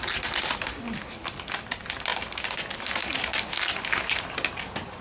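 Wrapper of an ice-cream bar being torn open and peeled off by hand, crinkling and crackling irregularly, with a louder crackle about four seconds in.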